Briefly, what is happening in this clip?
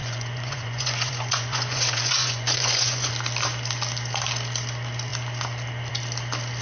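Crinkling and rustling of an MRE cracker pouch being opened and handled, in irregular bursts, over a steady low hum.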